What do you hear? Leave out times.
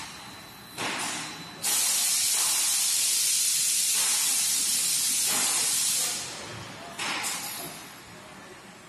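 A fiber laser tube cutting machine at work, hissing with compressed air.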